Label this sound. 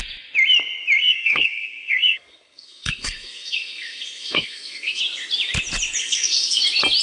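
birds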